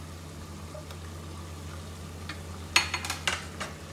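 Steel spoon scraping and clinking against the inside of a metal pressure cooker as onions, tomatoes and beef keema are stirred, a quick cluster of scrapes about three seconds in and one more near the end. Beneath it a faint sizzle of the frying mince and a steady low hum.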